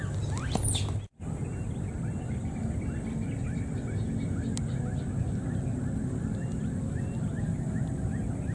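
Steady low rumble of wind on the microphone, under a continuous run of short, quick chirping calls from small animals in the background. The sound cuts out for a moment about a second in.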